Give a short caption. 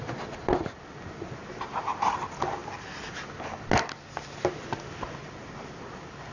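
Plastic multi-disc DVD case and disc trays being handled.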